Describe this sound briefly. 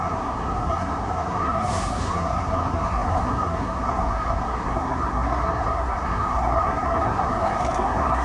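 EF81 electric locomotive hauling a 205 series electric train set, rolling along track and drawing nearer, its steady rumble growing gradually louder.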